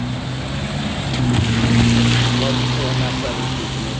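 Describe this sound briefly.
A car driving past on the street.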